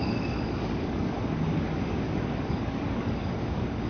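KRL Commuter Line electric train moving slowly along the platform, a steady rumble of running noise.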